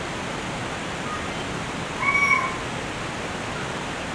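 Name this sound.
animal call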